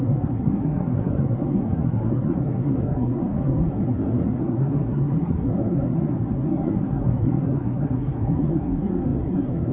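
Steady cabin noise of a Boeing 757-300 in cruise, heard inside the cabin at a window seat: a constant low rush of airflow and engine noise with a faint hum above it.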